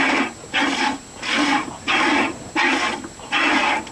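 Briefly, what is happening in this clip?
Cow being milked by hand.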